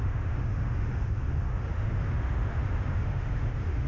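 Loud, steady wind buffeting on an action camera's microphone from a mountain bike going fast downhill on an asphalt road, mixed with the hum of the tyres on the road.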